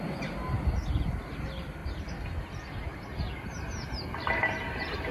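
Small birds chirping repeatedly in short, quick notes over a low steady rumble.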